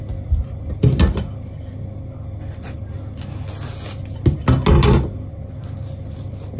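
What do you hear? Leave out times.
Saba cooking bananas being peeled by hand on a wooden cutting board: the thick skins tear and rustle as they are pulled off, with a few sharp clicks.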